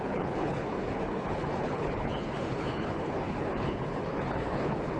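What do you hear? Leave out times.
Ride inside an R160B subway car with Siemens propulsion running express at speed: a loud, steady roar of wheels on rail and the car rushing along.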